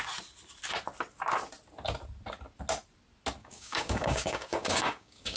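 Paper book pages being handled and rustled in short, irregular bursts, with light clicks and knocks as a plastic paper trimmer is shifted on the table; the busiest handling comes about three and a half to four and a half seconds in.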